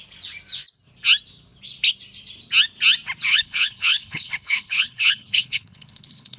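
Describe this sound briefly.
Long-tailed shrike singing in bursts of rapid, high chirping notes, with quieter stretches between, over a steady low hum.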